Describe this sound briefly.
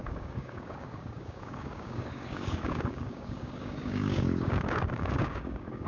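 Motorcycle engine running as the bike rides along, with wind buffeting the microphone in gusts.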